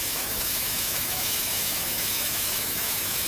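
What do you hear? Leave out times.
750 W fiber laser cutting machine cutting sheet metal: a loud, steady hiss of the assist-gas jet blowing through the cutting nozzle as the head works.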